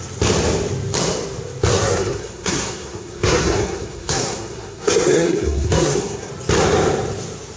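Kicks and punches landing on hanging heavy bags: a run of about ten dull thuds at slightly uneven spacing, each echoing in a large hall.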